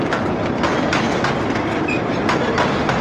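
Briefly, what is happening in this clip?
Narrow-gauge TU2 diesel locomotive passing close by.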